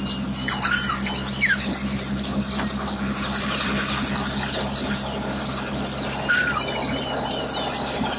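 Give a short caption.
Steady, evenly pulsing chorus of insects such as crickets or cicadas, with a few short bird calls now and then over a low steady hum.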